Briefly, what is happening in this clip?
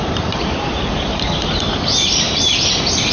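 Outdoor garden ambience: a steady low background rumble with faint bird chirps.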